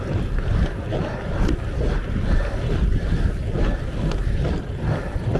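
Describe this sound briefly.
Wind buffeting the microphone and low rumble from a road bike rolling on an asphalt lane.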